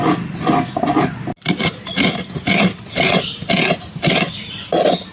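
Coconut halves being scraped against a kurani, the serrated blade of a traditional Bengali coconut scraper: a rhythmic rasping, about two or three strokes a second, with a brief break about one and a half seconds in and louder strokes after it.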